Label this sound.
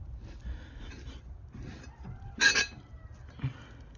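metal clank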